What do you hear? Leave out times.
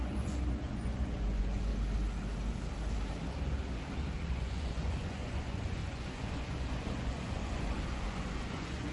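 Steady hiss of heavy rain and tyres on a wet road.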